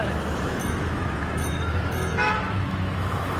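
Road traffic with a steady low rumble, and a short vehicle horn toot about two seconds in.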